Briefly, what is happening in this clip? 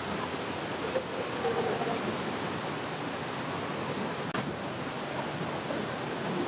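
Rushing water, a loud, steady wash of noise that holds without a break.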